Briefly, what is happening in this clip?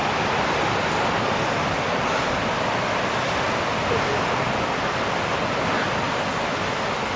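A steady, even rushing noise outdoors, with no rhythm and no separate events.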